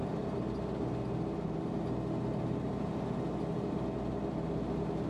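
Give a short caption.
MB-trac 1000 tractor's diesel engine running steadily, heard from inside the cab on the road.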